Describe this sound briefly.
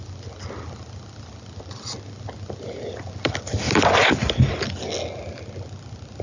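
Crinkly rustling and crackling of packaging being handled close by, in irregular bursts.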